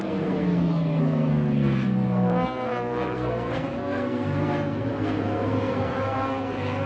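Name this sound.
motorcycle engine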